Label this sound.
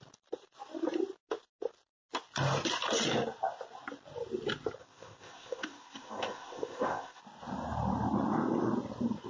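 solder sucker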